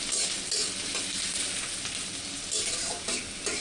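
Chopped onions frying in a metal karahi, a steady sizzle, while a long metal spatula stirs them, scraping and knocking against the pan about five times.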